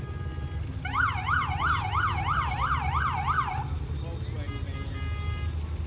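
Emergency vehicle siren in a fast up-and-down yelp, about three sweeps a second, for nearly three seconds starting over half a second in. Under it runs a steady low rumble of parade vehicle engines.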